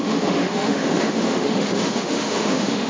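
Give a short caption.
Passenger train running at speed, heard from an open coach door: a steady rumble and clatter of wheels on the rails mixed with wind buffeting the microphone.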